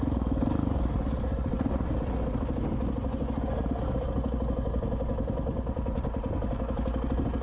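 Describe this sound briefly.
Honda XR650R dirt bike's single-cylinder four-stroke engine running steadily while riding along a dirt track.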